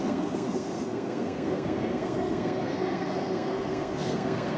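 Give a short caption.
Freight train of autorack cars rolling past close by: a steady, loud rumble of steel wheels on the rails, with an occasional clack of wheels over rail joints.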